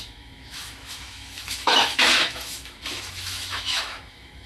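Ceramic bowl clattering twice against a hard surface, two sharp knocks about a third of a second apart, about two seconds in, as it is emptied of eggs into a blender jar and put aside.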